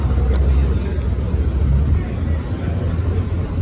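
Busy street ambience: a steady low rumble, heaviest over the first two seconds, with people talking.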